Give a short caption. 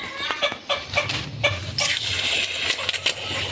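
Chickens clucking among scattered short clicks and knocks.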